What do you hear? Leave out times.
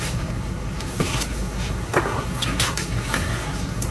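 Loose plastic LEGO pieces being handled and sorted on a table: scattered light clicks and small rattles over a faint low hum.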